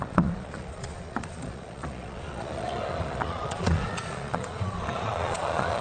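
Table tennis rally: a string of sharp, irregularly spaced clicks as the ball strikes the bats and the table. Crowd noise builds louder from about halfway through.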